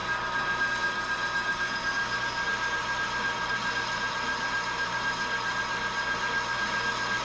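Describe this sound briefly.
Metal lathe running steadily while its tool takes a facing cut across a plate made from a scrap gear: an unchanging machine whine with several steady tones.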